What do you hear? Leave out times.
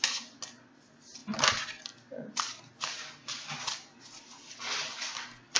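Tarot cards being shuffled and handled on a table: irregular rustles and taps.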